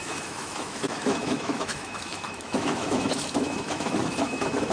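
Water splashing and sloshing in irregular spurts as workers wade and handle large fish in a seine net in the shallows.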